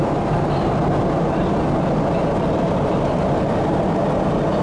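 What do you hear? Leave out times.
Steady cabin drone of a Boeing 777 in flight: engine and airflow noise heard from inside the passenger cabin, even and unbroken, with a low hum under it.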